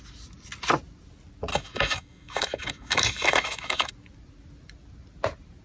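Short, scattered rustles and clicks of stamp packets being handled and sorted: crinkly plastic and paper. The sharpest click comes about two seconds in, and a longer run of rustling follows just after.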